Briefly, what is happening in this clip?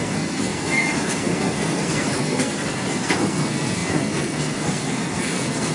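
Ro-Ro freight train of flat wagons loaded with lorries rolling past: a steady rumble of steel wheels on the rails, with occasional clacks at the rail joints.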